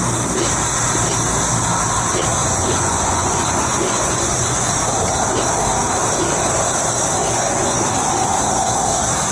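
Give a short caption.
Steady high-pitched chirring of insects in the background.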